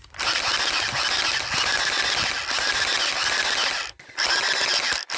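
Gel blaster firing full-auto: a rapid, even rattle of shots in a long burst, then two more bursts after short breaks about four and five seconds in.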